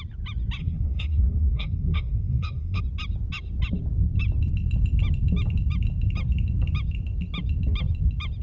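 Black-winged stilts calling: rapid, repeated short nasal yelping notes, several a second, with more birds overlapping from about halfway, over a steady low rumble.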